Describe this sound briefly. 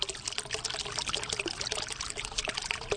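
Water flowing and trickling steadily, with a wavering gurgle running underneath.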